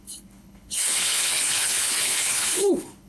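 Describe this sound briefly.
Can of compressed-air duster sprayed in long hissing blasts.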